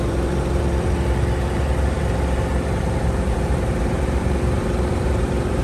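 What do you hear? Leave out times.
Inside the cab of an old Chevrolet cruising at highway speed.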